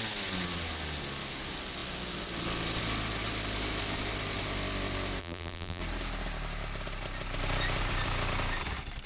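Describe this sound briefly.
Superkart engine running hard on track.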